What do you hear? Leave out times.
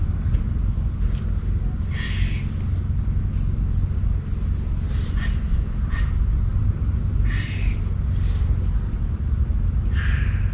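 Scattered short, high bird-like chirps and squeaks.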